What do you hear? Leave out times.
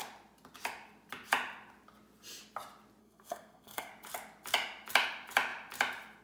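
Chef's knife chopping carrots on a wooden cutting board.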